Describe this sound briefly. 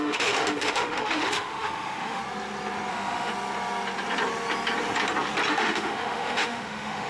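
Hitachi EX120 hydraulic excavator's diesel engine running steadily as the machine digs and dumps soil.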